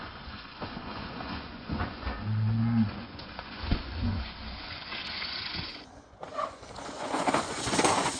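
Mountain bike tyres rolling, crunching and skidding on a rocky dirt trail and loose gravel, loudest as a long skid near the end. About two and a half seconds in there is a short low groaning tone.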